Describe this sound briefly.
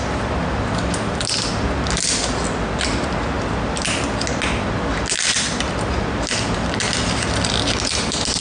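Sealed Maybelline Color Tattoo cream eyeshadow pot being unsealed and opened by hand: irregular crinkles and sharp clicks of the plastic seal and lid being worked off.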